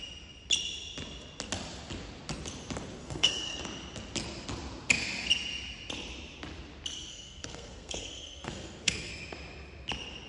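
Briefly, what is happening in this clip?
Sneakers squeaking on a sports-hall court floor, with repeated soft taps and thuds of a footbag being kicked and the player's feet landing, in an irregular run of short knocks and quick high squeaks. A low steady hum lies beneath.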